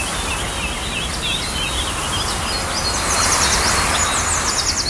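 Outdoor ambience: a steady low rumble with small birds chirping. The chirps start lower and turn into quick high calls in the second half.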